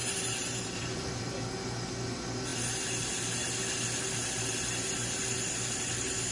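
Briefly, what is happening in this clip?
1991 Mazak Super Quick Turn 15MS CNC lathe running with a steady machine hum.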